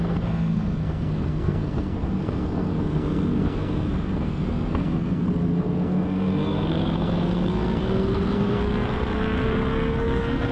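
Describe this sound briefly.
Sportbike engine and exhaust heard from the rider's seat while riding.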